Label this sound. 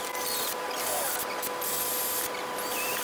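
cordless drill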